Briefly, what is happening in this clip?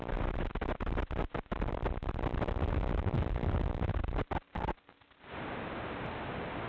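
Small FPV quadcopter's motors buzzing with a harsh, noisy edge as it flies.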